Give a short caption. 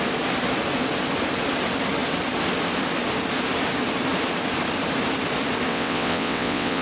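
Small waterfall pouring into a rock pool.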